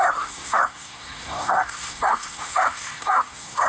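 Police K9 dog barking repeatedly, about two barks a second.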